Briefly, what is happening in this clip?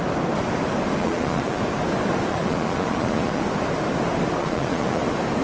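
Steady, even rushing of water, like rain or a stream, with no distinct drops or clicks.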